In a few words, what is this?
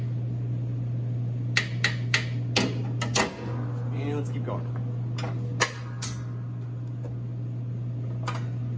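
spatula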